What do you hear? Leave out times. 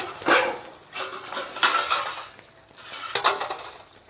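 Metal dog-feeding bowls and pans clattering as they are handled and set down on gravel.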